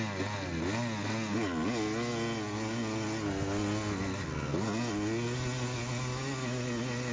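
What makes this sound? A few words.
motorcycle engine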